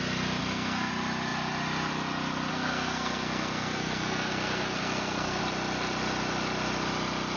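Sportsman 4000LP propane generator's four-stroke engine running at a steady, unchanging speed.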